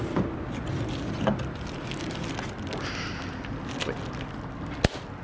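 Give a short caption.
Parts being handled: a cone air filter in plastic wrap taken out of a cardboard box and turned in the hands, giving scattered light knocks and rustles over a steady low rumble.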